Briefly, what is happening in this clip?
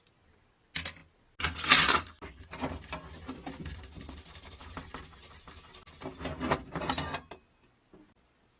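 Green abrasive scouring pad scrubbing a wet, rust-stained sheet-metal wheel guard from a bench grinder, in stretches of scratchy rubbing, with a few sharp knocks and clanks of the metal parts being handled.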